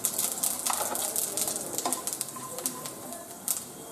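Panch phoron (Bengali five-spice seeds) spluttering and crackling in hot oil in a kadai, many small irregular pops as the seeds fry.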